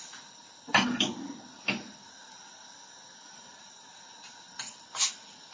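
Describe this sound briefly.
Scattered knocks and clicks of a knife against a frying pan and a wooden dough board.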